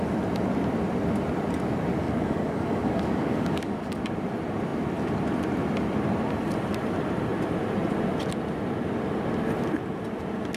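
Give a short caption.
Steady cabin roar of an Airbus A320-family airliner's engines and airflow on final approach, heard from a window seat over the wing.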